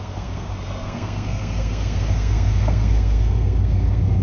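A car engine idling, a deep steady rumble that grows louder about one and a half seconds in.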